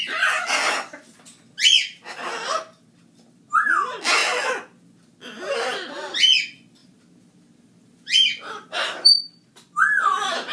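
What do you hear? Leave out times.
A parrot calling over and over.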